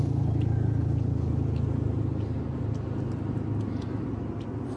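A road vehicle's engine driving past, a low steady rumble that is loudest in the first second and slowly fades.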